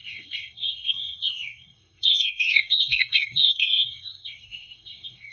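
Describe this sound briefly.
Oriental magpie-robin (kacer) singing.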